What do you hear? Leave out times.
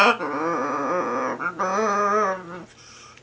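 Scarlet macaw singing.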